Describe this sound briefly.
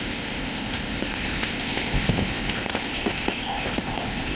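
Steady rain on a city street mixed with the hiss and rumble of traffic on wet road, with scattered sharp ticks of drops.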